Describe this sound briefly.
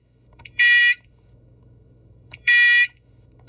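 Fire alarm horn sounding in the temporal-three evacuation code, keyed on and off by hand.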